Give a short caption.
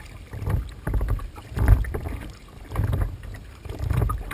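Kayak being paddled across a lake.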